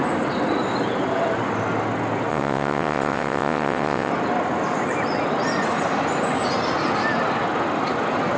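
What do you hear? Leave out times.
Steady wash of distant city traffic noise, with faint bird chirps now and then.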